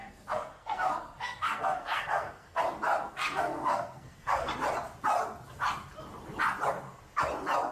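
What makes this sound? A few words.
dog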